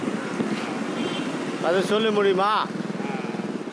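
Road traffic passing close by, a steady rumbling engine noise, with a man's voice speaking briefly about halfway through.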